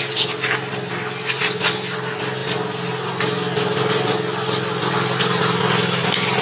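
Steady low engine-like hum that grows slightly louder, with scattered sharp clicks and crackles over it.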